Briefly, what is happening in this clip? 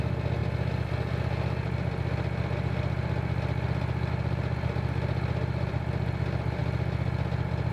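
Wood-Mizer LX150 bandsawmill's engine running steadily at an even speed, with a couple of faint clicks.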